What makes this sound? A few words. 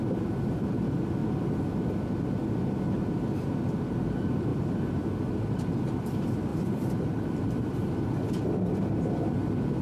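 train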